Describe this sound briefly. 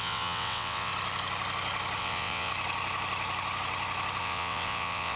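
Bugatti Veyron's W16 engine idling steadily just after starting.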